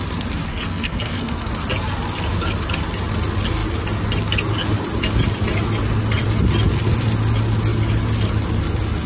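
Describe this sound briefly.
Takoyaki batter sizzling on a takoyaki griddle, with rapid clicking and scraping of a takoyaki pick against the plate as the batter is cut and pushed into the wells.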